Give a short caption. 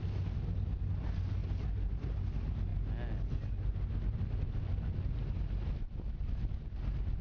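Wind buffeting the microphone over the steady low rumble of a watercraft engine running on open water, with no break through the whole stretch.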